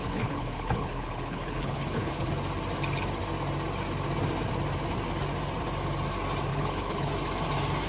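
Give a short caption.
Iveco side-loader garbage truck's diesel engine idling steadily with a low, even pulse, with a thin whine coming and going over it.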